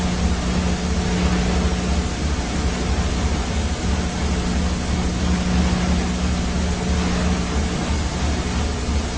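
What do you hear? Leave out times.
Helicopter cabin noise: turbine engine and rotor running steadily, with a fast low rotor beat under an even hiss.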